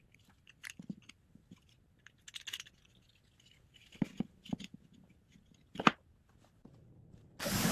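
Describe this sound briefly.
Handheld power drill running in short trigger pulls, drilling into a wooden block.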